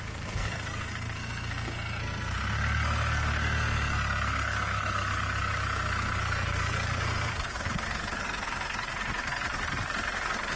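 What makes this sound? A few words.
diesel engine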